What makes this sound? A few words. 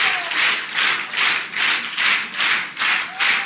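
audience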